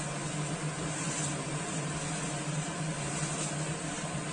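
A steady mechanical hum, with faint crackling of crisp fried noodles being crushed by hand on a steel plate.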